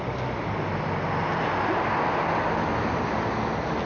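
Road traffic: a vehicle passing by, its tyre and engine noise swelling to a peak about two seconds in and then easing off, over a faint steady low hum.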